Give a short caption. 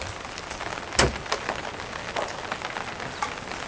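Light rain pattering outdoors: a steady hiss dotted with many small drip ticks.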